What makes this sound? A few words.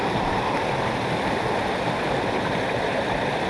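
stream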